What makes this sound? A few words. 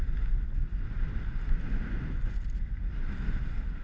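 skis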